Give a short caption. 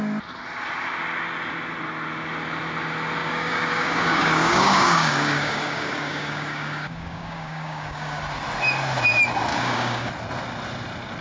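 Small hatchback rally cars, among them a Honda Civic and a Škoda Felicia, driven flat out one after another: high-revving engines passing, their pitch rising and falling with gear changes.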